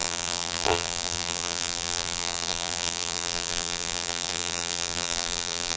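Stir-fried yard-long beans simmering in a wok with a little water, giving a steady sizzling hiss; the beans are half-cooked. One short knock about half a second in.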